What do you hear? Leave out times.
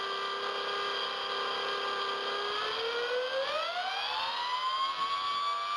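Compressed air from a blow gun hissing into a 3D-printed PLA model turbine engine, which spins up with a whine of several rising tones.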